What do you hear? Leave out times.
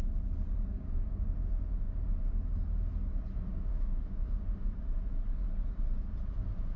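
Motor vehicle engine and road noise, a steady low rumble as heard while riding in the vehicle.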